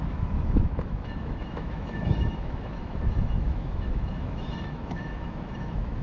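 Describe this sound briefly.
Steady low outdoor rumble, with faint thin high whining tones coming and going; no distinct event stands out.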